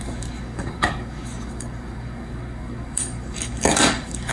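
A few light handling clicks, then a sharp click about three seconds in and a short, louder snip about four seconds in. This is small embroidery scissors trimming the yarn tail and being put down on a wooden table.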